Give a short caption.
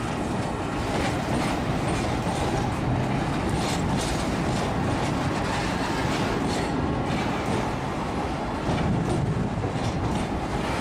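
Empty oil tank cars of a freight train rolling past close by, their steel wheels clicking over the rail joints above a steady rumble.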